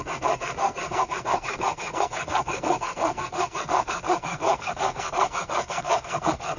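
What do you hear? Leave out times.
Silky Pocket Boy folding saw with a 13 cm curved blade cutting through a thick dead branch in fast, even push-pull strokes.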